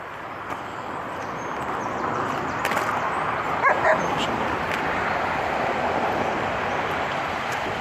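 A dog gives two short barks in quick succession about three and a half seconds in, during a tussle with the other dog over a stick, over a steady hiss of background noise.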